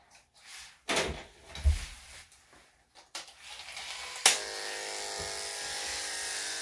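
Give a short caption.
A few clicks and knocks of handling.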